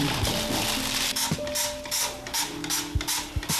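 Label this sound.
spray bottle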